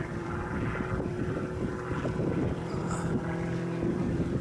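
Piston engine and propeller of an aerobatic monoplane droning at a steady pitch, with wind buffeting the microphone.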